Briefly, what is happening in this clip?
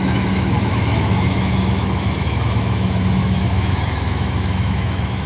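Kubota DC-70 Plus combine harvester's diesel engine running steadily.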